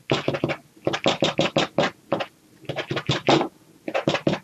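The edge of a card scraping across wet watercolour paint on paper in many quick, short strokes, grouped in about five bursts. It is lifting paint out to put light texture into painted rocks.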